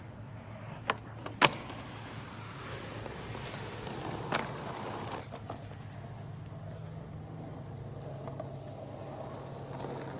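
Two sharp clacks of a skateboard deck hitting concrete about a second in, the second the louder, and a fainter clack about four seconds in, over a steady outdoor background with faint insect buzzing.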